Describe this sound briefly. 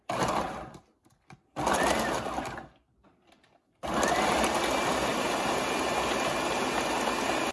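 Vegetable pieces knocking into a plastic food processor bowl.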